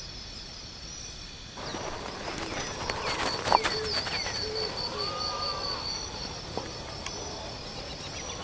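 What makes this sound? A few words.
insects and birds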